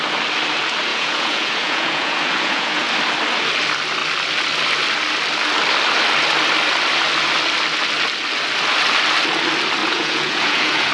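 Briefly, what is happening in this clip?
Blocks of stinky tofu deep-frying in a wok of hot oil.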